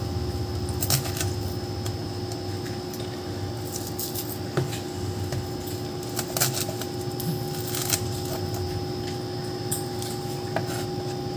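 Knife beheading small fish on a cutting board: scattered light clicks and knocks at irregular intervals, over a steady electrical hum.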